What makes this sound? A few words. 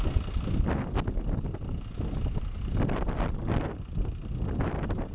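fire engine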